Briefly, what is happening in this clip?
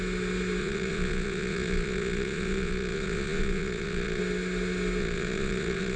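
Electric motor and propeller of a Mini Talon RC plane in flight, a steady whine.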